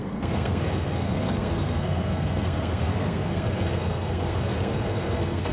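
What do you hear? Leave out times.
Motorboat running at speed: a steady, loud low engine drone under the rush of churning water from the wake.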